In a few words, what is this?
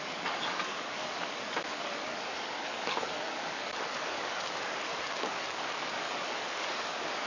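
rain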